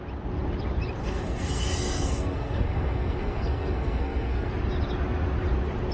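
Steady low wind rumble on the microphone, with faint, scattered high peeps from goslings and a brief high hiss a little over a second in.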